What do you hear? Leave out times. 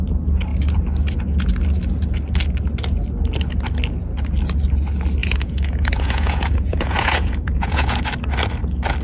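A cat crunching dry kibble from a plastic bowl: many small, irregular crunches and bites.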